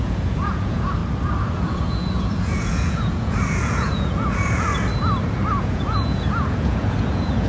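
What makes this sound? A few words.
crow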